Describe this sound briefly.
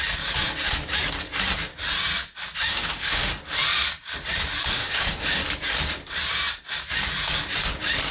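LEGO Mindstorms EV3 MindCuber robot solving a Rubik's cube: its motors whir in quick short bursts as the turntable twists and the arm flips the cube, with clicks and clacks between moves.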